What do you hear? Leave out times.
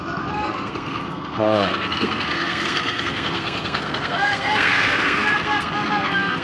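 Voices calling out over a steady engine drone that runs underneath throughout.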